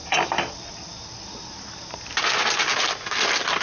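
An aluminium pot lid set onto a cooking pot with one brief metallic clink about a third of a second in. From just past two seconds, a plastic bag of frozen shrimp crinkles as it is handled.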